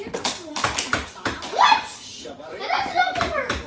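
A string of sharp knocks and thumps, the loudest right at the start, with a child's voice calling out wordlessly between them.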